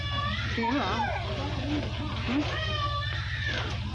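A cat meowing twice: two long, wavering calls, the first right at the start and the second a little under three seconds in.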